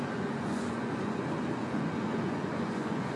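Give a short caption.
Steady rolling and running noise of a Chemnitz Citybahn tram passing close by and pulling into the stop.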